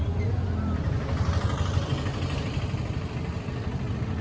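Steady low rumble of roadside traffic, with a brief high chirp at the start and a hiss that sets in about a second in.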